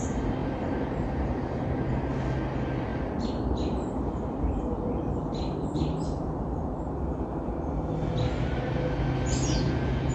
Soundscapes > Nature
AMBForst-Samsung Galaxy Smartphone, MCU Suburban, Birds, Distant Weedwhacker Nicholas Judy TDC
A suburban forest with birds and distant weedwhacker.
ambience, birds, field-recording, forest, Phone-recording, suburban, weedwhacker